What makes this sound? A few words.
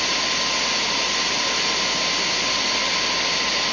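test tone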